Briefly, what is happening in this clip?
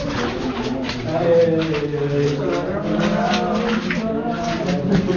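Indistinct, overlapping voices of several people, with scuffing footsteps and small knocks on a rocky floor.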